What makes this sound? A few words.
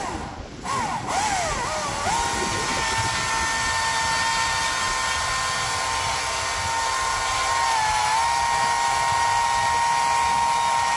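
power tool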